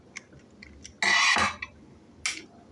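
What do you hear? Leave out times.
Light clicks and taps of a plastic toy train chassis, small screws and a screwdriver being handled on a tabletop, with four louder scraping rattles spread through it.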